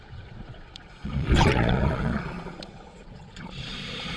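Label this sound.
scuba regulator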